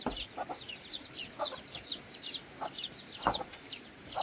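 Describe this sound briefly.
Chicks peeping continuously in a rapid run of high peeps that fall in pitch. Now and then stones knock together as rocks are stacked.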